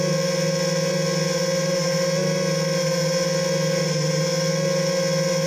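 DJI FPV drone's motors and propellers whining at a steady pitch: a low hum with higher overtones, holding one throttle setting in flight.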